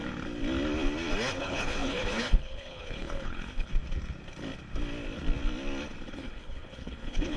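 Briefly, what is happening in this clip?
Off-road dirt bike engine revving up and down over and over as the rider works the throttle along a twisting trail, with short throttle-off dips between pulls. Knocks and rattles from the bike over rough ground run under the engine.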